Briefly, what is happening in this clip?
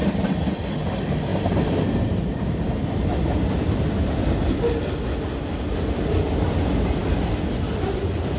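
Freight train cars rolling past at close range: a steady heavy rumble with the wheels clacking over the rail joints.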